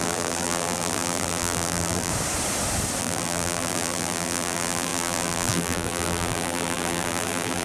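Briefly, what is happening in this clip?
Choppy waves washing steadily onto the shore, with wind buffeting the microphone in gusts.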